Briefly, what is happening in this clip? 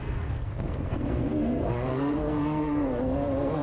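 Motocross bike engine heard from the rider's helmet, racing at full effort: the revs climb in pitch and drop back over and over as the bike accelerates and slows along the track.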